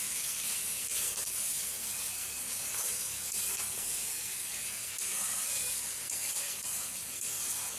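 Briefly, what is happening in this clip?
Mutton curry sizzling as it fries in a steel kadai, with a flat metal spatula stirring and scraping against the pan in scattered clicks and knocks.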